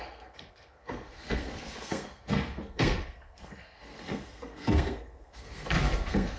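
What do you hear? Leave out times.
Scattered wooden knocks and clatter as a cabinet is handled and pushed into place.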